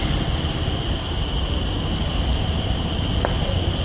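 A steady, high-pitched insect drone, one even tone holding throughout, with a single sharp click about three seconds in.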